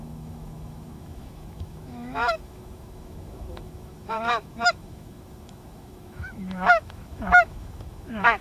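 Canada geese honking as they come in to the decoys: a run of about eight short honks that start about two seconds in, some breaking from a low note up to a higher one, irregularly spaced and bunched in the second half.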